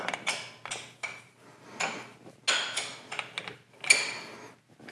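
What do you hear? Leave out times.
Steel parts clinking and rattling in several short bursts: a wrench, the crane's lifting chain and hook working against a heavy lathe chuck on the spindle.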